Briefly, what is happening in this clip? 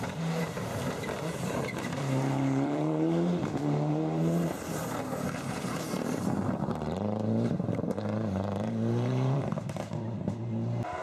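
Competition cars on a hillclimb slalom, one after another, engines revving hard. Their pitch climbs and drops in steps as they change gear and lift for the cone chicane.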